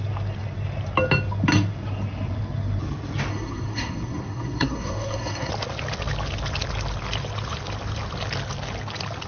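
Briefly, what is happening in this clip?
Thick curry sauce bubbling and crackling as it simmers in a pan.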